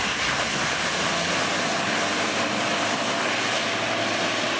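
Toyota Land Cruiser Prado four-wheel drive's engine running hard under load as it ploughs through a mud hole, with a steady rush of spraying mud and water from its churning tyres.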